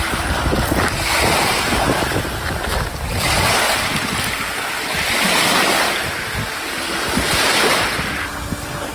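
Small waves lapping and washing up onto a pebbly beach, swelling about every two seconds, with wind buffeting the microphone.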